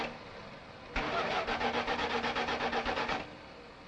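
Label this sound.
car starter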